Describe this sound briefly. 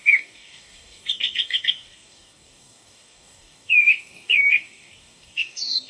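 Several birds singing and calling: a busy mix of short whistled notes, quick trills and chirps, one after another.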